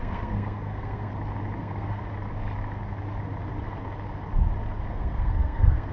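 Wind buffeting an action-camera microphone: a steady low rumble that turns louder and gustier about four seconds in.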